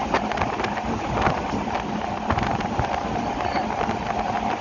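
Train running along the track at speed, heard at an open window: a steady rumble and rush of wind, with scattered sharp clicks from the wheels on the rails.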